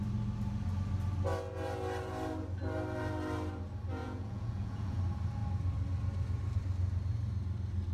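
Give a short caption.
An approaching diesel locomotive.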